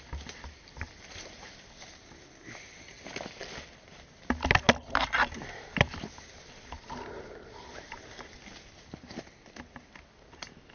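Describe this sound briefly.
Footsteps and rustling over stony, overgrown ground, mixed with the knocks and scrapes of a handheld camera being moved.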